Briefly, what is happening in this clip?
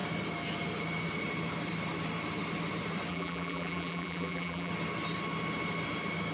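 Truck-mounted concrete pump's engine and hydraulics running as the boom is raised and unfolded.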